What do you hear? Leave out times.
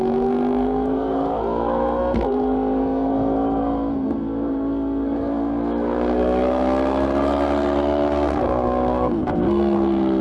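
Yamaha R1's crossplane inline-four through a Spark titanium exhaust system, riding on the road with the revs rising and falling and several short breaks in the note.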